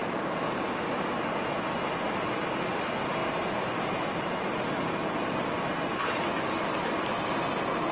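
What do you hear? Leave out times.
Caterpillar hydraulic excavator running steadily, engine and hydraulics working as its bucket and thumb handle large timbers.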